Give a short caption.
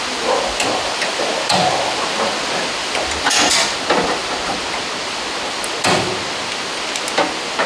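A metal flat bar knocking and clinking against a car's steel body panels as it is shifted and held in place.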